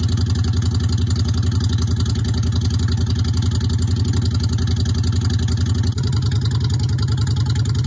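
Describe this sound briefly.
Honda Shadow Spirit 750 V-twin being started on a newly fitted battery.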